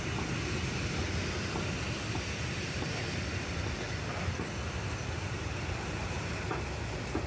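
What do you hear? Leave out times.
Train of gravel hopper wagons rolling past on the rails.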